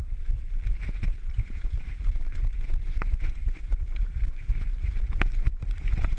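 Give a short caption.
Mountain bike descending a rough dirt trail: a steady low rumble of wind on the microphone and tyres over the ground, with frequent clicks and rattles from the bike.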